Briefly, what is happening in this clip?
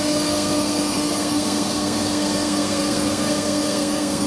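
Piranha ATC 1325 CNC router's spindle cutting through an MDF sheet, its dust extraction drawing air through the hose at the cutting head. A steady whine of several tones over an even rushing noise, unchanged throughout.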